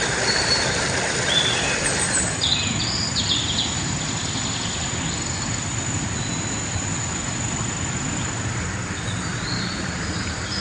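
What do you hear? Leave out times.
Forest ambience.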